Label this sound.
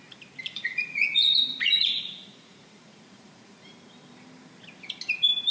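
bird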